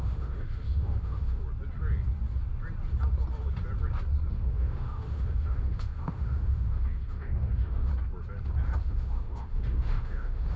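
Passenger train running at speed, heard from inside the coach: a steady low rumble of wheels and running gear on the track, with a single sharp click about six seconds in.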